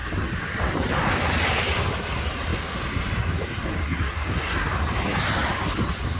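Wind rushing over the microphone of a camera riding on a moving e-bike: a steady low rumble, with two swells of hiss, one about a second in and one near the end.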